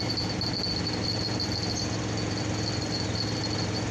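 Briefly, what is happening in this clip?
Insects trilling.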